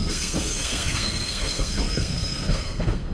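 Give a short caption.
185 series EMU creeping through a set of turnouts as it crosses over between tracks, heard from inside the carriage.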